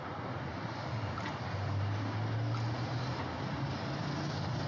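Road traffic: a vehicle's engine rumble grows louder from about one and a half seconds in, over a steady traffic hum.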